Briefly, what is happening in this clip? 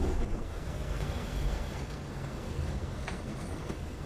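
Motorhome heard from inside its cab while driving slowly: a steady low engine and road rumble. Several sharp knocks and rattles come as it rolls over the brick-paved street.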